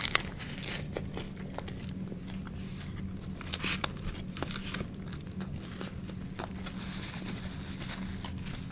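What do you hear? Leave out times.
A man bites into a toasted bacon sandwich and chews it close to the microphone, with crisp crunches and wet mouth sounds.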